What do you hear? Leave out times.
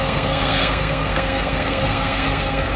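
Schwing Stetter SLM 4300 self-loading concrete mixer's diesel engine and hydraulics running steadily under load.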